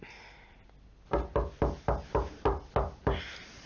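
Rapid knocking on a door: about eight quick, evenly spaced knocks, roughly four a second, starting just over a second in.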